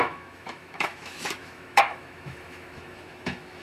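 A few sharp knocks and taps of a wooden chopping board and kitchen things against a glass mixer jar and the counter as ingredients are tipped in. The loudest knocks come right at the start and about two seconds in.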